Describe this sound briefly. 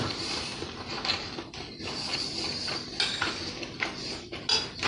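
A metal spoon clinking lightly against a plate: a few short, sharp clicks spread through.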